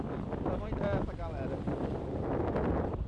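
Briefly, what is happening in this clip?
Strong wind buffeting the microphone over the wash of surf breaking on the rocks.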